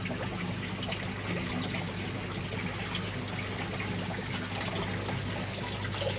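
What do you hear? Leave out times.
Aquarium water trickling and splashing steadily, as from a filter's return flow, over a steady low hum.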